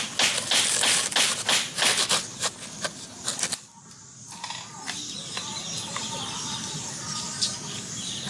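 A hand tool striking in a quick, even rhythm, about three strikes a second, stopping about three seconds in. After a break comes a faint steady outdoor background.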